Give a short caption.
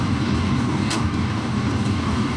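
Gas furnace's draft inducer motor running steadily during the ignition sequence while the hot surface igniter heats.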